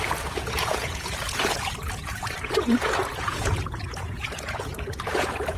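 Water trickling and sloshing as a wire-mesh fish trap is lifted and handled in shallow water, with a sharp knock about halfway through.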